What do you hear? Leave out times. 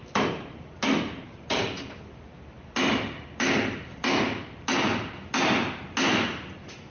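Hand hammer striking the steel ash pan hardware of a steam locomotive, metal on metal, knocking the fittings loose so the ash pan can be dropped.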